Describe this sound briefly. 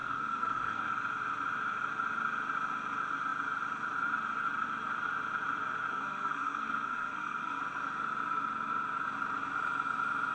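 Wright Stander stand-on mower running steadily while mowing, with the engine and cutting deck giving a constant high whine over the engine note.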